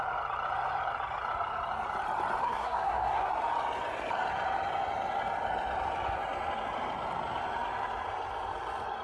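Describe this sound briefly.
RC Jimny scale crawler's motor and gears whining steadily, the pitch drifting up and down with the throttle as it crawls over rough ground.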